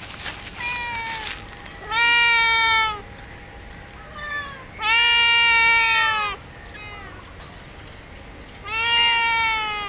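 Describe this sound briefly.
Cat meows.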